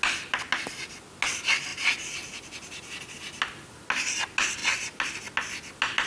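Chalk writing on a chalkboard: a scatter of short taps and brief scratches as the letters are written, with a quieter stretch around the middle.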